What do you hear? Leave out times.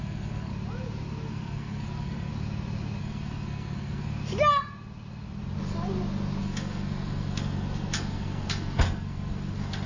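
Toyota Tacoma pickup idling steadily as a boat trailer is hitched to it, with sharp metal clinks from the trailer coupler and safety chains scattered through.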